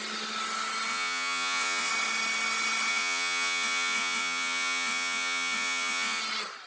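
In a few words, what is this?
handheld vacuum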